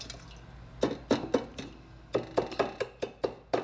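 Wooden spoon chopping and stirring through seasoned liquid in a stainless steel pot, breaking up clumped rice seasoning: a run of quick wet strokes starting about a second in, about four a second.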